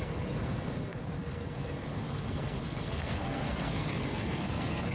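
Mid-1950s Buick sedan's V8 engine running steadily at low speed as the car rolls slowly past.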